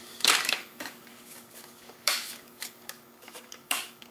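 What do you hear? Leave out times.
Plastic clicking and snapping as the front bumper of an iRobot Roomba 700-series vacuum is twisted back and forth to pry it off its clips. The clicks come irregularly, some in quick runs.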